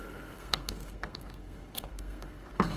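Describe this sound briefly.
Small clicks and taps as parts are handled.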